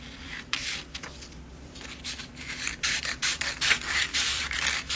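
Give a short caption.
Scissors cutting through printer paper, with sheets rustling and sliding on a tabletop.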